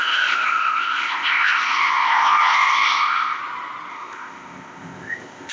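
Car tyres squealing as the car slides in a long skid. The squeal swells to its loudest about two and a half seconds in, fades, and breaks off abruptly near the end.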